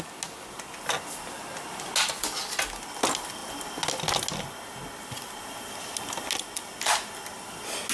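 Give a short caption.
Scattered knocks and clicks of an aluminium steamer basket being handled and set about on the stovetop. After a brief cut, a steady hiss of water at a rolling boil in a large aluminium pot.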